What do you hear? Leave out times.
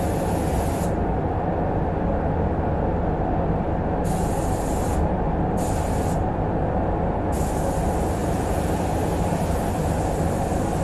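Gravity-feed air spray gun hissing as paint is sprayed.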